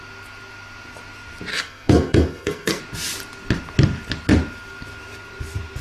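Sharp knocks and thuds as a plastic embroidery hoop and a pair of scissors are put down and the hoop is moved about on a cutting mat, starting about one and a half seconds in, with a brief rustle of stabiliser among them. Softer taps and rustling follow near the end.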